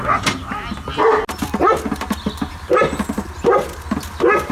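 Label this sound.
dog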